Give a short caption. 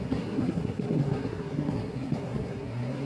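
A vehicle engine running at low, steady revs.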